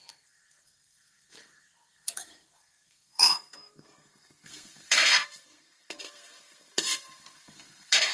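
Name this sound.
stirring pot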